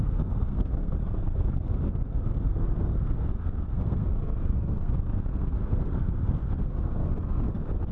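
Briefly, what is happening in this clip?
A car driving at speed, heard from a camera mounted low on its side: steady wind buffeting on the microphone mixed with road and tyre noise.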